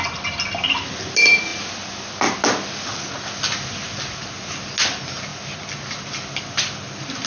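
A stirring rod clinks against a glass jar four times: a sharp, briefly ringing clink about one and a half seconds in, two lighter ones around the three-second mark, and one more at five seconds.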